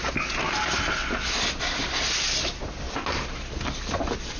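Paper inner sleeve of a vinyl LP rustling as the record is handled and slid out, with one sharper tap about three seconds in.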